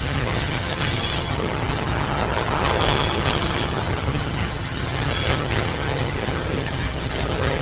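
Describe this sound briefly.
Loaded container wagons of a freight train rolling past on curved track: a steady low rumble of wheels on rail.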